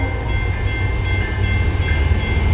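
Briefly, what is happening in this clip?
Freight-train locomotive horn sounding a chord in a crossing pattern.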